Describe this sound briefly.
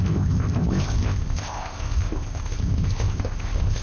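Kayak being paddled, with small splashes and drips from the paddle, under a gusty low rumble of wind on the microphone.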